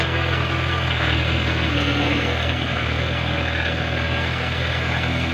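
JCB backhoe loader's diesel engine running steadily, heard close up from the operator's seat.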